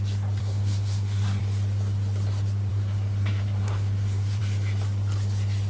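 Hands rubbing tapioca starch over small raw short mackerel, giving soft, faint rubbing and rustling that comes and goes, over a steady low hum. The starch rub is a step to take away the fishy smell.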